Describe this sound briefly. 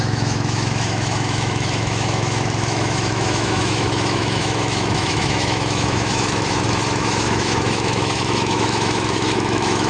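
Tractor engine running at a steady speed while it pulls a four-row corn planter.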